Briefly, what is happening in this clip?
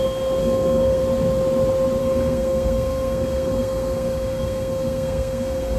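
A tuning fork ringing faintly after being struck, one pure steady tone slowly fading.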